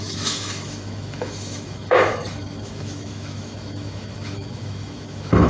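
Cake batter being smoothed in a springform pan with a spatula: faint scraping, a sharp knock about two seconds in, and a louder cluster of knocks near the end.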